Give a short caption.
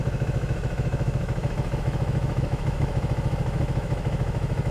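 Ducati 1299 Panigale's Superquadro V-twin idling steadily while the bike waits at a stop.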